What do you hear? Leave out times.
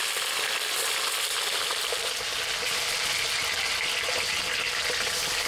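Tilapia pieces sizzling steadily as they shallow-fry in hot mustard oil in a kadai, with a few light scrapes and taps of a metal spatula turning them.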